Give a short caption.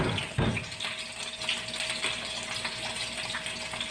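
Kitchen knife chopping on a wooden cutting board: irregular sharp knocks of the blade on the wood.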